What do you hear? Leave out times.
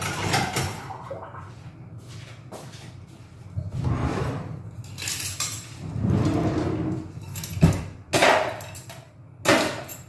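Kitchen clatter of things being handled: scraping and rustling.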